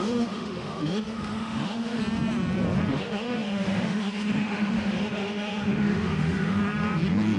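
Several 85 cc two-stroke motocross bikes revving hard, their engine notes rising and falling and overlapping as they race over the jumps, over a steady low drone.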